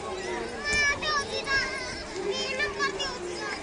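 Many children's high-pitched voices chattering and calling out at once, overlapping. A thump about a second in is the loudest moment.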